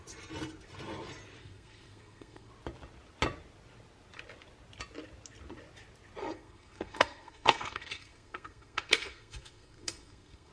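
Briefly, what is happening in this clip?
Scattered light clicks, knocks and clinks of toasted bagel halves and a cream cheese tub being handled on a ceramic plate.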